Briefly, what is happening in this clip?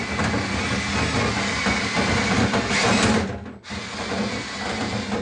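A cordless drill spinning a string of dryer vent brush rods up the vent duct, with the rods rattling and scraping inside the pipe.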